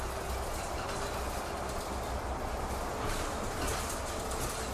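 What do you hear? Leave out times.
A city transit bus running heard from inside its cabin: a steady low rumble from the drivetrain and wheels, with a faint whine that comes and goes and the odd rattle of the body and fittings.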